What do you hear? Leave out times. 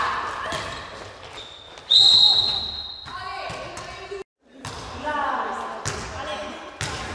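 Basketballs bouncing on a gym floor with sneaker steps and the voices of players and onlookers in an indoor gym hall.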